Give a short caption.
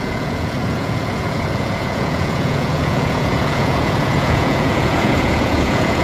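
Cummins ISL9 diesel engine of a 2015 Freightliner 108SD bucket truck running steadily, slowly growing louder.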